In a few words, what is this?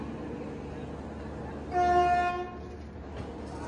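train horn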